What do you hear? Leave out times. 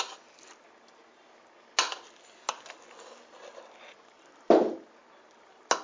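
A steel ladle knocking and scraping against the side of a metal cooking pot as dum-cooked biryani rice is dug into and turned over. There are about a dozen irregular clinks.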